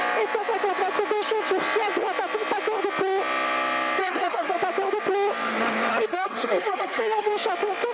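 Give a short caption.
Peugeot 106 F2000 rally car engine at full effort, heard from inside the cabin: the revs climb again and again and drop back at each gear change as the car accelerates hard along the stage. Many sharp clicks and knocks run through it.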